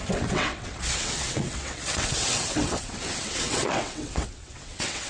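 Sneaker footsteps crossing a doormat and a wood floor, with rustling and a louder thump about four seconds in.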